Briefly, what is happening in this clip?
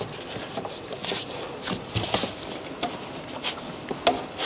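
Hose clamp pliers working the hose clamps on a rubber engine air-intake tube: irregular small clicks, metal taps and brief scrapes, with rubbing of hands on the hose.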